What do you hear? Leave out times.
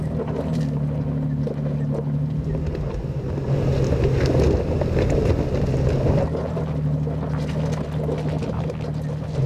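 2020 Toyota 4Runner TRD Pro's 4.0-litre V6 engine running steadily under load as it climbs a steep gravel track.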